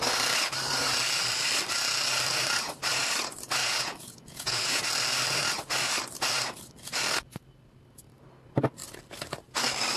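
Electric hand mixer running, its beaters whirring through creamed butter, sugar and beaten egg in a stainless steel bowl with a steady motor whine. The sound drops out briefly several times and goes almost silent for about two seconds past the middle, with a single sharp click in that gap.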